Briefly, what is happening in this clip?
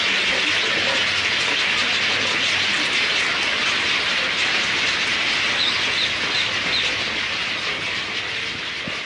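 Dense, unbroken din of a waterbird nesting colony of egrets and spoonbills: many overlapping calls blending into a steady hiss-like chorus.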